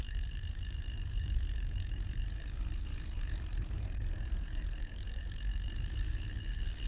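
Wind buffeting the microphone, a steady low rumble with a faint high hiss over it.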